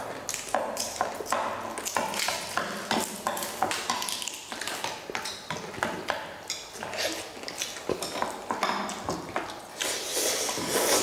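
Spoons and chopsticks clinking and stirring against bowls as two people eat instant noodles at speed: many short, irregular clinks and clicks.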